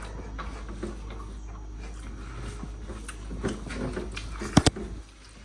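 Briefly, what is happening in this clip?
Eating sounds: hands mixing rice on metal plates and chewing, with many small clicks and scrapes.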